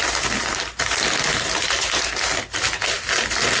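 Advertisement paper crinkling and rustling in irregular bursts as hands roll it around a small rock, with a brief lull about a second in.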